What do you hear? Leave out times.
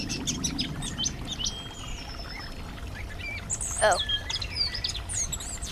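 Wild birds chirping and calling, with many short high chirps and whistles one after another, over a low outdoor background rumble.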